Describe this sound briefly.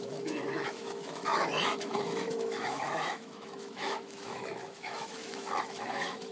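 Rottweiler making play sounds close up as it tussles with a hanging tyre swing, among irregular bursts of rustling dry leaves.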